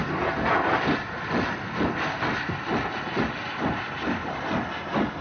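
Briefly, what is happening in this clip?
Southern Railway N15 King Arthur class two-cylinder steam locomotive No. 777 Sir Lamiel working a train away.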